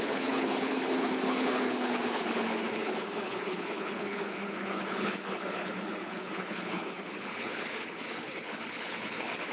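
Bus engine running as the bus drives along a street, heard from inside the cabin over road noise, its hum slowly dropping in pitch.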